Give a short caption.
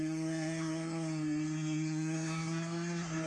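Dirt bike engine revving hard under load on a steep, muddy uphill climb, its pitch swinging up and down with the throttle.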